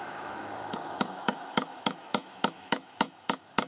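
Claw hammer striking a pin punch set against the shaft of a Briggs & Stratton lawn-tractor starter motor: a steady run of about ten sharp metal-on-metal blows, three or four a second, starting about a second in, each with a short high ring. He is driving at a stuck key to free the starter's drive gear.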